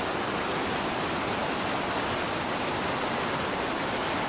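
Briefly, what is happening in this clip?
Whitewater rapids rushing steadily, a loud, even wash of churning water that does not change.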